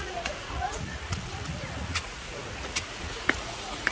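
Wind buffeting the microphone with a heavy, uneven rumble, over a few sharp footfalls on stone steps and faint voices.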